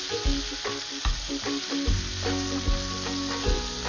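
Butter foaming and sizzling in a frying pan around pepper-crusted beef steaks, with a spoon dipping into the hot butter and ladling it over the meat: basting, which keeps the steaks juicy while they form a crust.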